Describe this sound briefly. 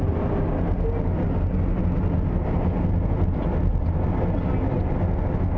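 Steady road and engine noise inside a moving car's cabin, heavy and low.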